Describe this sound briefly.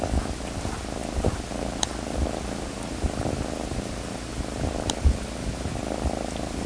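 A cat purring softly and steadily, close by, with a few faint dull thumps.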